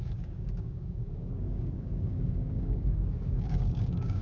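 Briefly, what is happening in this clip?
Mk4 Ford Focus 1.5-litre diesel engine running at low revs as the car is driven slowly and turned, heard from inside the cabin as a steady low drone.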